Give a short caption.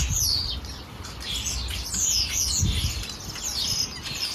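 Many birds chirping and calling continuously, a dense stream of short falling notes with no break.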